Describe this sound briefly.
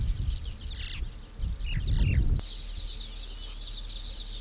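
Many birds chirping in a dense, continuous chorus of short, quick high notes.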